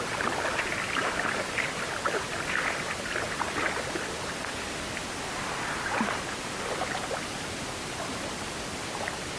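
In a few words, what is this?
water splashing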